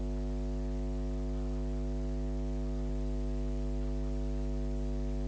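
Steady electrical mains hum with a ladder of overtones, unchanging, over faint hiss; no game sound comes through.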